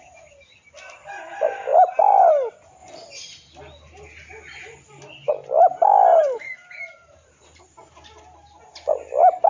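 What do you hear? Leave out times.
Male spotted dove cooing its territorial call, the call a male gives to answer a rival.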